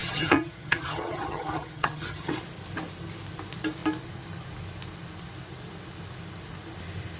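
Chopped onions sizzling in hot oil on high heat in a nonstick pan, stirred with a silicone spatula that scrapes and taps against the pan. The stirring strokes stop about five seconds in, leaving the steady sizzle.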